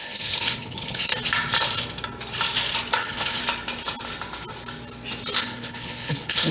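Steel tape measure being pulled out and laid along a wooden 2x4: the metal blade rattles, clicks and scrapes against the wood in irregular bursts, with a sharp click just after the start.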